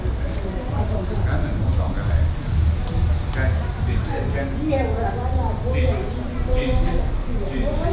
湖口三元宮, Hukou Township - Walking in the temple
Walking in the temple